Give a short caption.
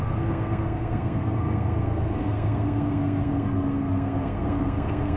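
Diesel engine of a 2005 Isuzu Erga city bus with a manual gearbox, heard from inside the bus: a steady idle.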